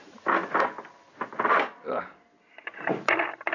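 Handling noise: two short rustles early, then a quick run of sharp clicks and knocks from about three seconds in, as the printed copper-clad board is taken out of the opened laser printer.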